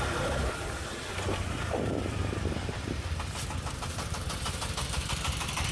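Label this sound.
farm truck engine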